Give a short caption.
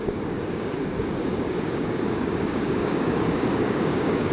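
Ocean surf breaking and washing up a sandy beach, with wind buffeting the microphone as a heavy low rumble.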